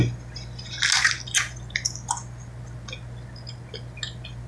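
Close-up mouth sounds of a person chewing food: wet smacking and squishing, with sharp crackly smacks about a second in and scattered small clicks after. A brief low falling sound comes at the very start.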